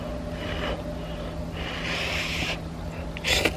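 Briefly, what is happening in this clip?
A person slurping and sucking in a mouthful of noodles.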